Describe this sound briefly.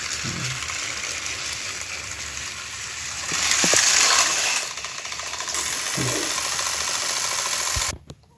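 Battery-powered Thomas & Friends toy trains running along plastic track: a steady whirring rattle.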